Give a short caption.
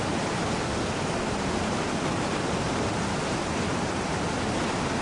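Mountain stream cascading over boulders in a small waterfall: a steady, unbroken rush of water.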